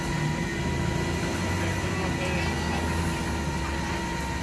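Flatbed tow truck's engine running steadily, a low hum with a faint steady whine above it.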